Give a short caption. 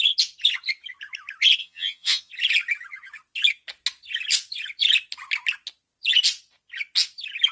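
Budgerigar warbling and chattering: a fast, continuous run of short chirps, clicks and whistles, broken now and then by brief pauses.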